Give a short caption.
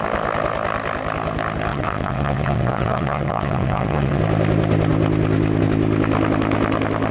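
Bell 214B-1 Biglifter helicopter, with a single turbine engine and a two-bladed main rotor, running at full power as it lifts off and climbs away.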